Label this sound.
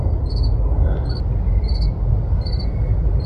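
cricket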